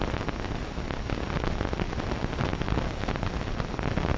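Crackle and hiss of an old film soundtrack: a steady faint hiss with many irregular sharp clicks and pops, and no other sound.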